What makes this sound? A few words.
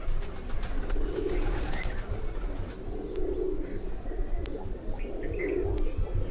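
pigeon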